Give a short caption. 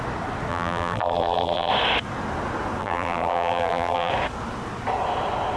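Railroad scanner radio breaking in several times with short transmissions and squelch clicks, the thin, narrow-band sound starting and stopping abruptly, over a steady low background rumble.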